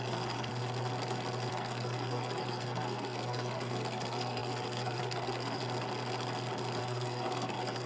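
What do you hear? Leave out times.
RV roof-hatch exhaust fan switched on with a click.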